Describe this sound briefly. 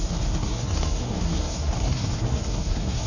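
Volkswagen car driving on a rain-wet road, heard from inside the cabin: a steady low rumble with tyre hiss.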